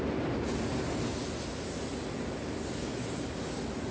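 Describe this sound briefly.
Compressed-air paint spray gun hissing as paint is sprayed onto a tabletop.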